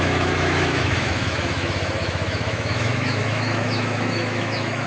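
An engine running steadily nearby: a low, even drone with a fast pulse.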